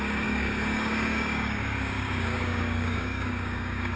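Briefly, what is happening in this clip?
Can-Am ATV's 1000 cc V-twin engine running at low, fairly steady revs while riding, its pitch rising and falling a little.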